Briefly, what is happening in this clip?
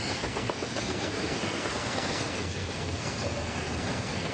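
Double-stack container well cars of a freight train rolling past at speed, with a steady rumble and clickety-clack of wheels over the rail joints. Faint high wheel squeal comes and goes.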